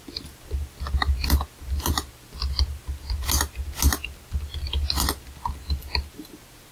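Typing on a computer keyboard: a run of irregular key clicks with soft low thuds, stopping about five and a half seconds in.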